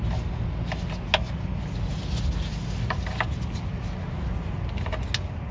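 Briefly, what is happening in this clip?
Scattered light clicks, knocks and rattles of gloved hands working a car's ABS sensor wire and its plastic clips loose, over a steady low hum.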